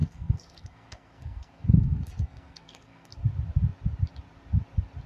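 Irregular soft knocks and light clicks of plastic dolls being handled on a tabletop.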